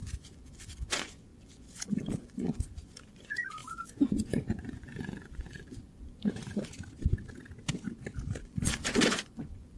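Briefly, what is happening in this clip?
Scattered clicks, knocks and rustling from hands handling tools and materials.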